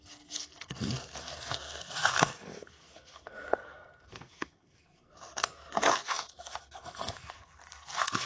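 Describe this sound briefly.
Matchbox blister pack being opened by hand: the cardboard backing card tearing and the clear plastic blister crinkling, in irregular scratchy bursts with short pauses between.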